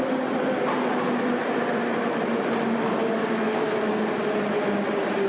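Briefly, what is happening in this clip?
Metro train running with rumble and a motor whine.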